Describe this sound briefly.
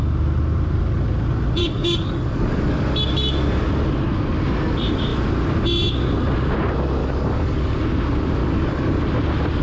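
Motorcycle engine running steadily at road speed, heard from on the bike.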